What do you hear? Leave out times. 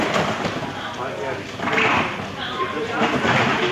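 People's voices in a large indoor hall.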